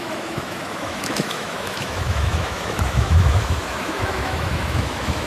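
Outdoor wind buffeting the microphone in uneven low gusts, swelling in the middle and easing again, over a steady faint hiss.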